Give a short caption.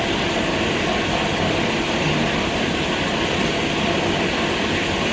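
Steady, even rushing background noise with no distinct events in it.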